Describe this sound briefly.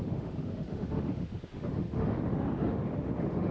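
Wind buffeting the camcorder's microphone, a steady rumbling rush with gusty swells throughout.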